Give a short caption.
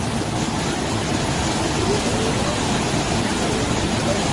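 Steady rush of several waterfalls pouring over rockwork into a pool.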